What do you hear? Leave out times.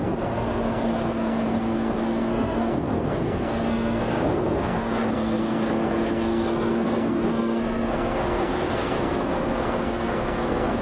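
Yamaha GP1800R SVHO jet ski's supercharged four-cylinder engine and jet pump running at a steady cruising speed, a constant drone that barely changes pitch, with rushing wind and water noise on the microphone.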